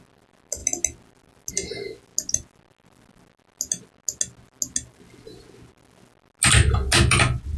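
Computer keyboard keys clicking in short scattered runs of typing, with a louder burst of clicks about a second before the end.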